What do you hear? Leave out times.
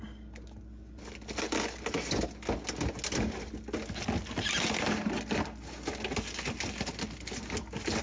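Crinkling and clicking of a plastic-packaged drain pipe kit being handled.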